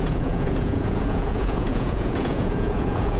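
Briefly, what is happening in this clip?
Autorack cars of a long freight train rolling past: a steady rumble with the wheels clicking repeatedly over the rail joints.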